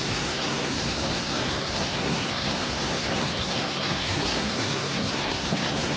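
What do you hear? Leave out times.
Truck-mounted multiple rocket launcher firing a salvo: a steady, unbroken rushing roar of rockets leaving one after another, with no separate bangs standing out.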